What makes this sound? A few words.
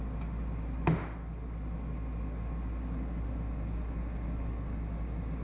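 plastic clip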